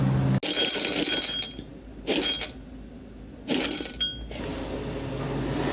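Dry dog kibble poured from a cup into a hard bowl in three short bursts about a second apart, clinking and rattling. It is the food sound used to call the dog to eat.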